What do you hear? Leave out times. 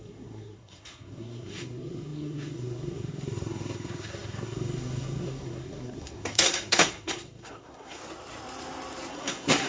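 Steel tongs and forge tools clinking and clanking against metal at a coal forge, with a few loud clanks.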